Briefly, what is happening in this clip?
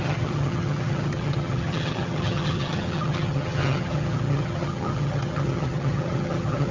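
Steady low drone of a ship's machinery under way, with a constant hum held through it.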